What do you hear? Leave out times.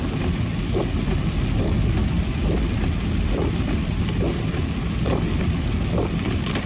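Heavy rain pattering on a moving car, with many irregular drop hits over a steady low engine and tyre rumble on the wet road.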